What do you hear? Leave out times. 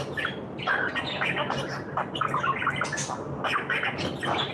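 Small parrot chattering in a rapid run of short chirps and squawks.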